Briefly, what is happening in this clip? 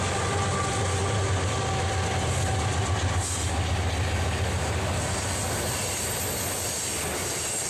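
Freight train rolling past close by: a steady rumble and clatter of freight cars on the rails.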